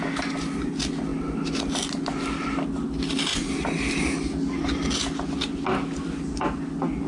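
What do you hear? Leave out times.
Carving knife slicing chips from a wooden dog carving.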